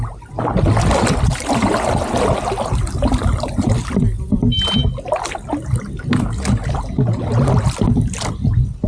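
Oars rowing a duck punt: blades dipping and pulling through the water with splashes and drips, and short knocks of the oars working in their oarlocks.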